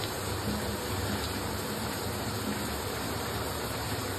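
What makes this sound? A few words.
running water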